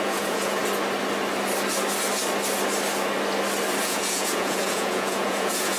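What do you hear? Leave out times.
A flat bristle brush scrubbing ultramarine paint onto a stretched canvas in repeated strokes.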